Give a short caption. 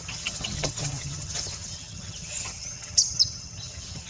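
Outdoor forest ambience.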